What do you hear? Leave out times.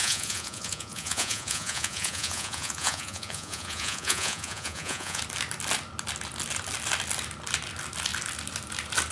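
Thin plastic candy-bag wrapper crinkling and crackling irregularly as it is handled and pulled open, with a few short pauses, and the cardboard tray of wrapped snack bars is slid out of it.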